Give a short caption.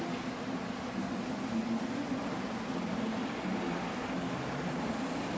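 Model trains running on the layout: a steady rumble with a wavering low hum underneath.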